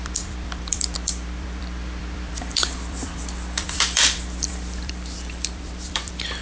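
Sharp, separate clicks of keys being pressed, about a dozen of them scattered over the first four seconds as a calculation is keyed in, over a low steady electrical hum. Near the end, a pen starts scratching on paper.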